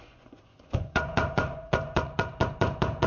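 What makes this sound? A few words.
hammer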